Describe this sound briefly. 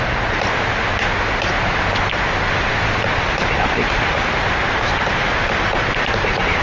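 Pileated woodpecker pecking at the dead wood of a broken snag.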